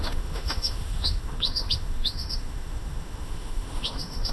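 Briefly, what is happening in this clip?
Quail chick peeping: short, high chirps that come in scattered runs of two to five.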